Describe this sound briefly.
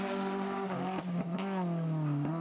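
Renault Clio RS III race car's 2.0-litre four-cylinder engine revving hard up a hillclimb course, its pitch climbing and dropping several times as it accelerates and shifts.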